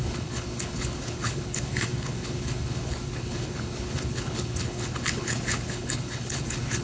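Lop-eared rabbit chewing carrot greens: faint, quick, crisp crunches, several a second, over a low steady hum.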